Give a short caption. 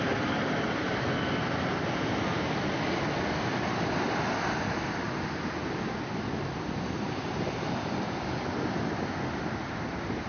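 Ocean surf breaking and washing up the beach.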